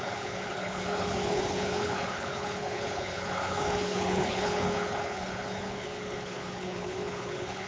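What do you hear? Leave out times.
Riccar Vibrance Classic upright vacuum cleaner running on carpet.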